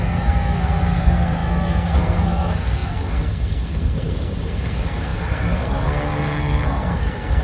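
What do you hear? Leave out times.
Radio-controlled model fishing boat's motor running with a steady multi-tone hum.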